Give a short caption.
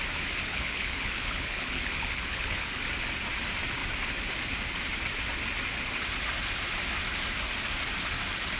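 Small rocky garden waterfall splashing steadily into a pond, an even hiss of falling water.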